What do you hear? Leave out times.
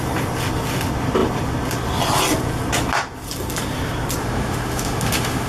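Paper and clear plastic rubbing and rustling as a model-kit decal sheet is handled and worked out of its plastic sleeve, with a couple of sharp clicks.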